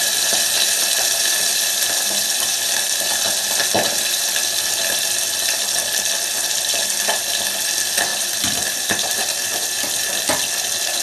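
Pabda fish frying in hot mustard oil in a steel kadai covered with a steel plate lid: a steady sizzling hiss with scattered pops and spits, a sharper pop about four seconds in.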